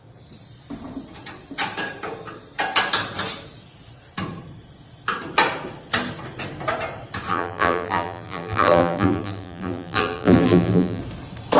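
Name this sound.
cut-off tool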